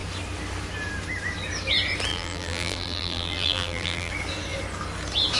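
Birds chirping with short, scattered notes every second or two over a steady low hum.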